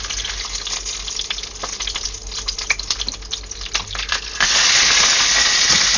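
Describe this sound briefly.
Beef striploin steaks sizzling as they sear in a hot non-stick frying pan.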